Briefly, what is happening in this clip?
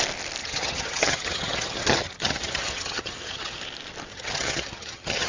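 A reusable bag being handled and unfolded, crinkling and rustling in irregular scrunches.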